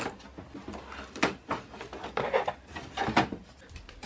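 Packing cardboard and tape being pulled out of a printer's plastic input tray: several short scrapes, rustles and knocks of cardboard against plastic.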